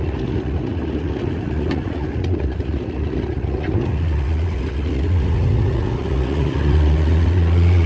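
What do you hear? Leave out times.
A 1961 Land Rover's freshly rebuilt four-cylinder petrol engine running under load on a test drive, revving up and dropping back as it is taken through the gears.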